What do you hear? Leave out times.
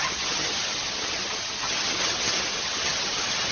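Sliced mushrooms sizzling in oil in a frying pan as they sear, a steady hiss throughout.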